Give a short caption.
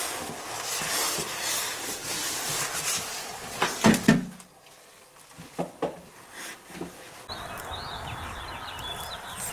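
Shuffling footsteps and a rollator walker's wheels and frame clicking and knocking on a tiled floor.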